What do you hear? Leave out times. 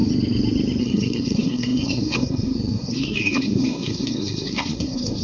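Light clicks and rustles from a coucal's grass nest while the adult feeds its chick, over a steady low rumble and a steady high insect-like hum.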